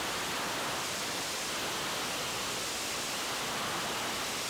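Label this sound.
wind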